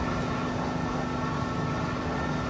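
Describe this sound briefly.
Tannery machinery running steadily: a dense, even mechanical rumble.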